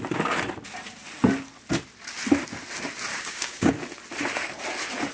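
Bubble wrap and cardboard rustling and crinkling as a wrapped part is handled and shifted inside a cardboard box, with a few sharper knocks and taps among it.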